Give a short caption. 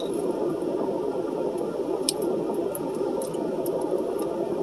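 Close-up eating sounds: chewing with small wet mouth clicks scattered throughout, over a steady low hum inside a car's cabin.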